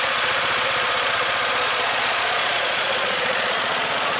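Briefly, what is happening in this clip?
Vladimirets T-25 tractor's two-cylinder air-cooled diesel engine running under load as it pulls a plough and harrow through the soil.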